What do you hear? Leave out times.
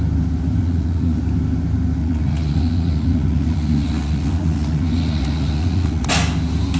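Steady low mechanical hum in a small room.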